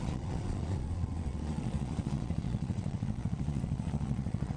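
Motorcycle engine running at low revs as the bike rolls slowly: a steady low hum that turns into a quick, even pulsing about halfway through. It cuts off abruptly near the end.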